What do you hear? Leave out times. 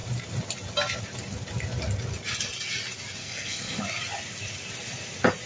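Spatula scraping and clicking against a stainless frying pan of browned minced pork.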